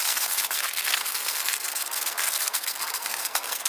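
Aluminum foil crinkling and crackling as hands fold it over into a packet, a steady run of sharp little crackles.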